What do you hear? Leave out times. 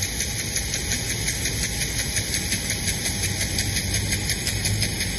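Steady high-pitched insect chorus, pulsing quickly and evenly.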